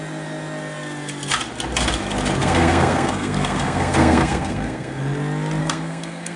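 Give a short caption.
Electric centrifugal juicer running as carrots are pushed through it, the motor's hum dipping in pitch under each push and recovering.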